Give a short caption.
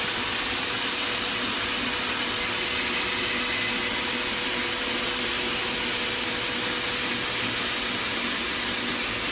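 Compressed-air paint spray guns spraying, a steady hiss, with a faint steady hum beneath it.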